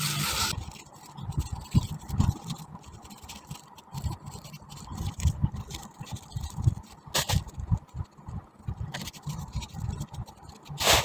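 Thin plastic bags crinkling and rustling as they are handled and scrunched by hand, in a few short bursts: just after the start, around the middle and near the end. Soft knocks of handling come in between.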